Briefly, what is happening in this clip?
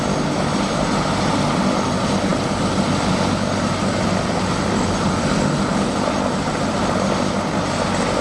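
Airbus AS350 Écureuil helicopter running steadily on the ground, its single turbine engine and main rotor turning.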